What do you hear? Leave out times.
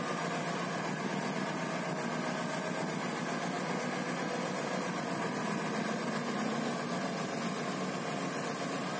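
Engine of an off-road 4x4 running steadily as the vehicle crawls slowly out of thick mud.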